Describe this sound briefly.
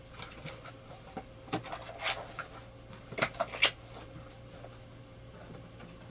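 Trading cards being handled and sorted into piles: irregular clicks, taps and light slaps of stiff chrome card stock against the table and each other, over a steady faint hum.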